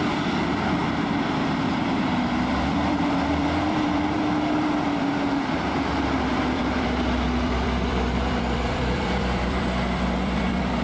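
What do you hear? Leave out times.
Diesel engine of a loaded log truck hauling several trailers, running under load as it pulls away and drives past.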